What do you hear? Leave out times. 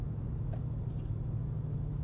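A steady low machine drone throughout, typical of a tire-service truck's engine or compressor running.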